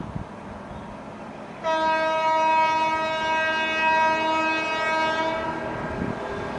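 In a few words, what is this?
train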